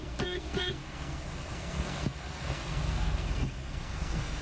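Inside a moving car in heavy rain: a steady low rumble of engine and tyres on the wet road, with rain hiss over it. Three short beeps of a car horn sound close together between about half a second and a second in.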